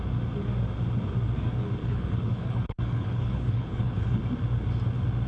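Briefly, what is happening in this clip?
A steady low hum fills the room, with faint, distant speech from an off-microphone audience member asking a question. The sound drops out for a moment late on.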